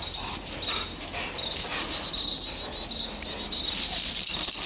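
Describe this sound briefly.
Golden retriever and St Bernard play-fighting in the snow: dog noises and a continuous scuffle of short, irregular sounds, under a faint steady high-pitched tone.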